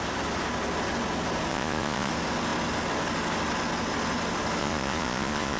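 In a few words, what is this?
vehicle horn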